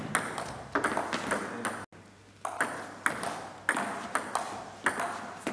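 Table tennis rally: the celluloid ball ticking sharply off the table and the rubber-faced paddles, about two hits a second, each with a short echo in a sports hall. The rally breaks off briefly about two seconds in, then the ticking resumes.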